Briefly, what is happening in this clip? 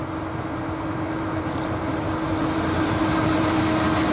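EU07 electric locomotive hauling a freight train of hopper wagons approaches and draws level, growing steadily louder.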